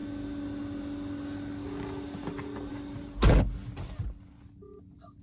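Phone-call ringback tone from a mobile phone's speaker, a double ring of two short tones in quick succession, over a steady hum. A loud thump comes about three seconds in, after which the background noise drops away.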